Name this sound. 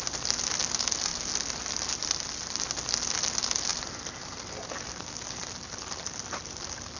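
rain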